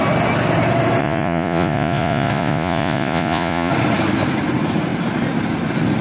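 Several small go-kart engines running as the karts lap the track, a steady mix of engine noise with one whining tone that fades out about one and a half seconds in. A brief sharp click about three seconds in.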